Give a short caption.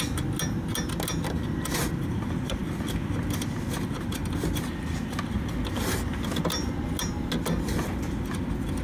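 Scattered sharp clicks and taps of fingers working at the metal spring contacts of a laser printer's toner cartridge connector, over a steady low hum.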